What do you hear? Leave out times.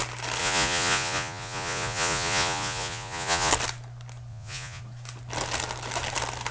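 Clear plastic bag of diamond-painting drill packets crinkling as it is opened and rummaged through.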